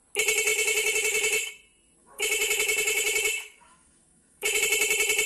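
Motorcycle disc horn wired through an interrupter relay, sounded three times for about a second each. Each press comes out as a rapid stuttering beep, "tututututut", at about ten pulses a second, as the relay chops the horn's power. Wired this way it sounds somewhat weaker, since the power does not yet come straight from the battery through a relay.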